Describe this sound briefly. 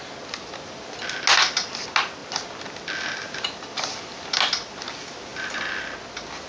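Plastic screen bezel of a Toshiba Satellite L755 laptop being pressed back onto the lid, its snap clips clicking into place one after another.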